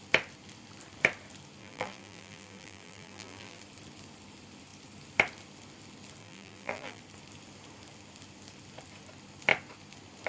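Knife cutting okra finely on a cutting board: about seven sharp knocks at an uneven pace. Underneath is a low, steady sizzle of onions softening in a frying pan.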